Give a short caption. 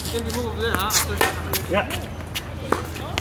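Tennis ball being struck by rackets and bouncing on a hard court during a rally.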